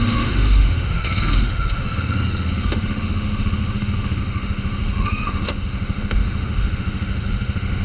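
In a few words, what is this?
ATV engine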